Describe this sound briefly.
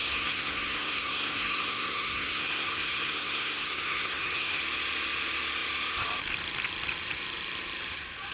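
Honda Super Cub 50's small air-cooled single-cylinder four-stroke engine running at road speed, with wind rushing over the handlebar-mounted camera.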